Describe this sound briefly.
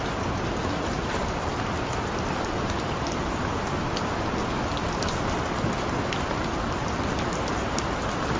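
Steady rain falling: an even hiss with scattered sharp drop ticks, no let-up or change in strength.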